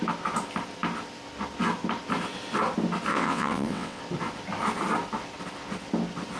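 Drawing pencil scratching on a white primed painting panel, a run of short, irregular strokes, faint.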